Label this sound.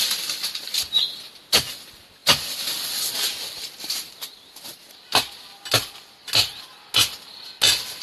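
knocks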